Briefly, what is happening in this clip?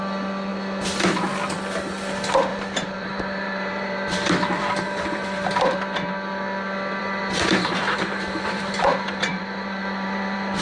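Automatic pot filling machine running through its cycle.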